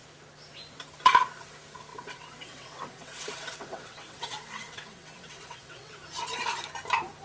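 Kitchen utensils clinking and scraping against cookware, with one sharp, loud metallic clank just over half a second in and stretches of scraping later on.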